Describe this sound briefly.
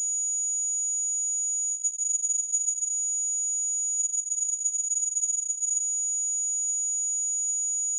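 A pure 6817 Hz sine-wave test tone, one steady high-pitched tone held unchanged.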